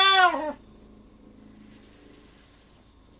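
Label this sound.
cat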